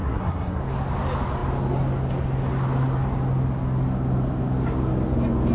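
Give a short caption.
A motor vehicle's engine running with a steady low hum over road traffic rumble.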